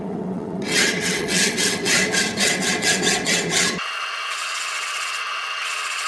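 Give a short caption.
Hand file rasped back and forth over a hardened high-carbon steel knife blade forged from a snow plow edge and clamped in a bench vise: a file test for hardness, with the steel hard enough to damage the file.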